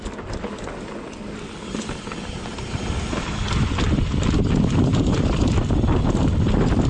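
Mountain bike riding down a rough dirt trail: tires and frame rattling and knocking over rocks and roots, with wind buffeting the microphone. It gets louder and rougher about three and a half seconds in.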